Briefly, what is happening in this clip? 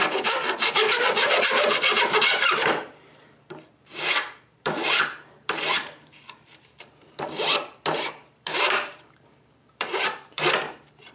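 Hand file rasping on the freshly hacksawed end of a window-screen frame piece to smooth the cut.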